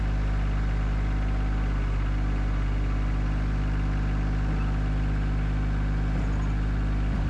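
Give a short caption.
Compact tractor engine running at a steady, unchanging speed while its front loader works.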